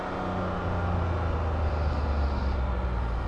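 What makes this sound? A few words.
motorcycle engine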